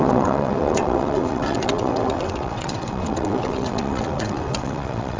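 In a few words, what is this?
zip tie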